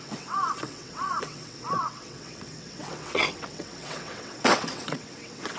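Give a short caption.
Outdoor ambience of a steady high insect drone.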